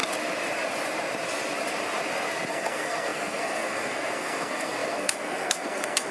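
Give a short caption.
Working noise of a street-food stall.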